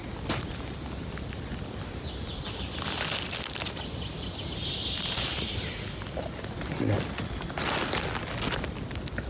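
Dry leaf litter and twigs rustling and crackling in a few short bursts, faint overall, as feet and a hand move through the forest floor.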